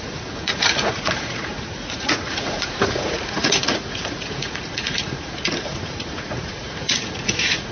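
Scattered light clicks and knocks at irregular intervals, with one louder, sharper click near the end.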